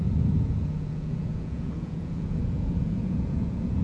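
Car engine and road noise heard from inside the cabin while driving slowly: a steady low rumble with a faint steady hum.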